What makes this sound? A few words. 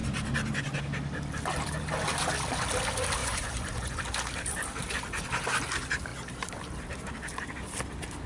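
dog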